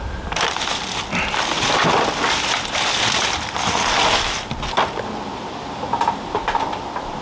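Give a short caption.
Ivy being ripped off by hand: leaves rustling and woody stems snapping and cracking in irregular bursts.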